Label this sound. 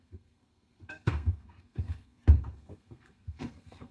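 cupboard knocks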